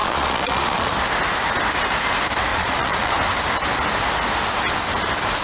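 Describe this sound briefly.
Small paint roller rolling wet paint along a steel profile-pipe gate frame.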